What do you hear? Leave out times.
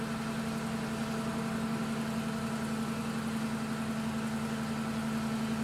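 1993 Ford F700's 7.0L V8 gas engine starting and being revved several times, rising and falling in pitch.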